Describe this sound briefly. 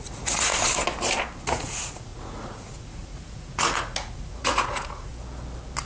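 Plastic Lego bricks and plates clicking as they are handled and pressed together, with irregular sharp clicks and a few short rattles of loose pieces, over a low steady hum.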